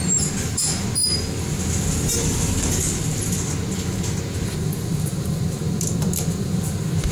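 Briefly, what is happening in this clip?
Steady low rumble inside a traction elevator cab.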